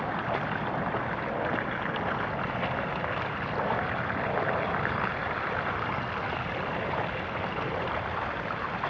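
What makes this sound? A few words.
bicycle tyres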